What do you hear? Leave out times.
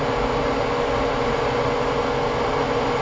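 Steady whir of a small electric fan blowing.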